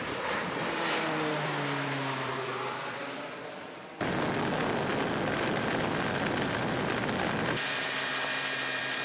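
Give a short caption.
Air Tractor 802 with a Pratt & Whitney PT6A turboprop passing close after its water drop, its engine note falling in pitch as it goes away.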